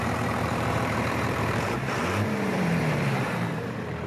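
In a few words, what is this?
diesel engine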